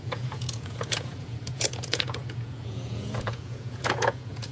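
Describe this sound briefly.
Handling noise from a plastic toy jet being carried close to the microphone: scattered clicks and light knocks, a few louder than the rest, over a low steady hum.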